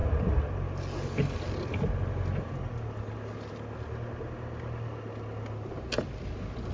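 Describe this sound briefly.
Nissan Pathfinder R51 four-wheel drive, heard from inside the cabin, running steadily as it drives along a sand track.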